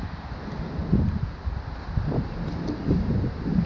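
Wind buffeting the camera microphone: an uneven low rumble that swells and dips.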